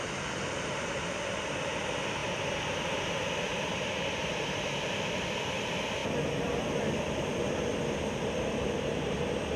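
Jet airliner's engines running steadily as it taxis in, a constant noise with a hiss over a lower hum. The tone shifts slightly about five and a half seconds in.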